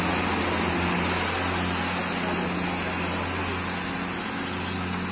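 Motor vehicle engine running, a steady low hum under an even wash of street noise.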